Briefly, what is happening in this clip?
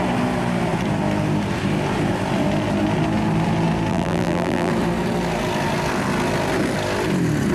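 Modified ATV engine running hard at high revs as the quad drives through deep muddy water, with water spraying.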